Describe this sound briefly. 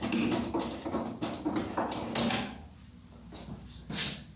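Hands unscrewing a hand-turned screw from a pressure washer's plastic cover.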